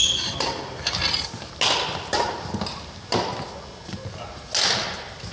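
Badminton rally: rackets striking a shuttlecock, four sharp hits about a second and a half apart with softer knocks between, each echoing in a gym hall.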